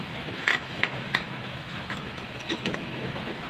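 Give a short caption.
Scattered light metallic clicks and taps of a pipe wrench gripping and turning a brass swing check valve as it is tightened onto a plastic pipe fitting.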